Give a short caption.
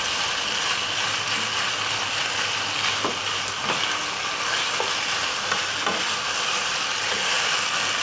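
Buffalo meat strips sizzling steadily as they are stir-fried in hot oil.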